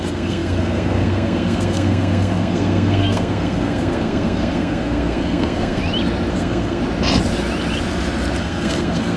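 A steady low mechanical hum, with a few faint short rising chirps and a couple of light clicks, the clearest about seven seconds in.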